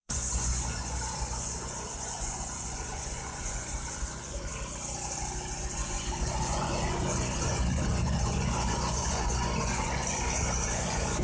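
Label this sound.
truck engine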